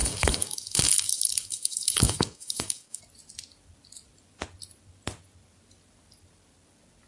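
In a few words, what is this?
handling noise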